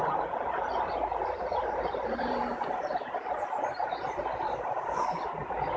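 A large flock of common starlings chattering together during a murmuration: a steady, dense din with many short high chirps over it.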